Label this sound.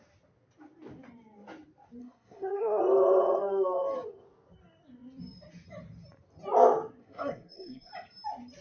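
dog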